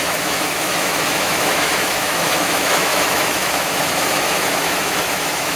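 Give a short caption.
Heavy thunderstorm rain falling steadily on a wooden deck and the surrounding woodland trees, an even hiss with no change in level.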